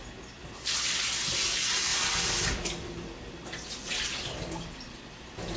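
Kitchen tap running hard for about two seconds while frozen dumplings are rinsed under it, with shorter, weaker splashes before and after.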